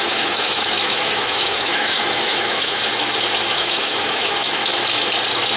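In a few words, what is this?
running water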